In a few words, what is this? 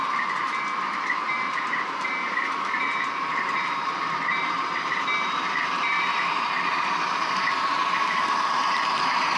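model train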